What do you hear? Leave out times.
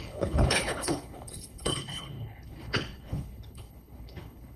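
Cutlery and dishes clinking and clattering.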